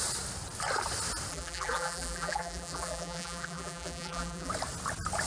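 Hands pulling at grass and working in a small muddy water hole: irregular rustling with soft sloshing and splashing of muddy water.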